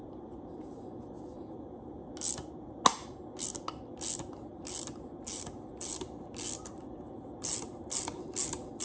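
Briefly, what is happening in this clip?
A handheld bearing puller being worked on a golf-cart rear-end gear shaft.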